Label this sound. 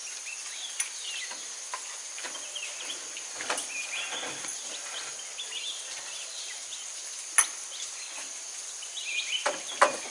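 hammer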